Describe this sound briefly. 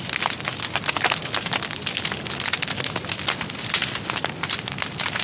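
Wood fires crackling, a dense, irregular run of small snaps and pops with no steady tone underneath.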